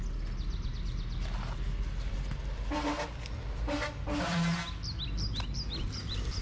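A vehicle horn beeps twice, short, about two and a half and three and a half seconds in, over a steady low traffic rumble. Near the end a bird gives a quick run of repeated high chirps.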